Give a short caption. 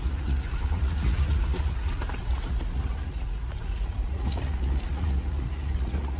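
Jeep Gladiator driving on a dirt and gravel road: a steady low rumble of engine and tyres.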